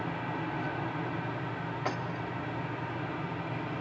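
Cobra 29 CB radio receiving an open channel between transmissions: a steady hiss of static with a low hum under it, and a single click about one and a half seconds in.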